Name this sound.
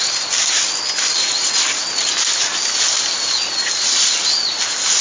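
bird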